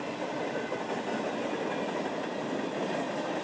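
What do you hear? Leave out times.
Freight cars (boxcars, covered hoppers and tank cars) rolling steadily past on the track: the continuous noise of steel wheels running on the rails.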